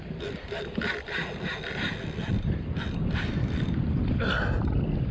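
Fishing reel ticking and whirring in irregular bursts as line is worked, over a low rumble of wind and boat noise that grows louder.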